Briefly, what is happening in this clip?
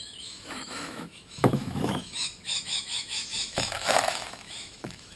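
Dry paydirt gravel rattling in a stainless steel mesh sieve as it is shaken over a plastic gold pan.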